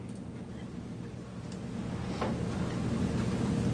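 Low, steady rumble of lecture-hall room noise that grows slightly louder toward the end, with a faint knock about two and a half seconds in.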